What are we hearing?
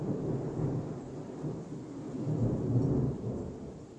Soundscapes > Nature
STORM-Samsung Galaxy Smartphone, CU Thunderstorm, Rain, Distant Birds and Fire Truck Nicholas Judy TDC
Thunderstorm and rain; birds chirping and fire truck sirens heard in the distance.
birds, boom, chirp, crackle, crash, distance, field-recording, fire-truck, nature, Phone-recording, rain, rumble, siren, strike, thunder, thunderstorm